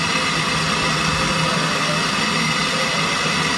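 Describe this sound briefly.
Handheld gas torch flame hissing steadily as it heats a copper refrigerator line for silver brazing.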